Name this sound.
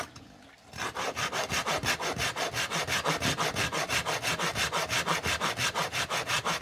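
hand saw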